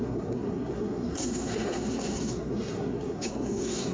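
Crackly, squishy sounds of eating frozen honey straight from the bottle, in a burst about one and a half seconds in and two short ones near the end, over a faint steady hum.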